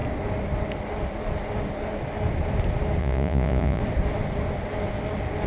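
Wind noise on a helmet-mounted camera's microphone while riding a mountain bike, with a steady hum from the tyres rolling on asphalt.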